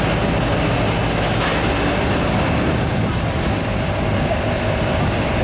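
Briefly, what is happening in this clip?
Loud, steady rumble of heavy vehicles and machinery.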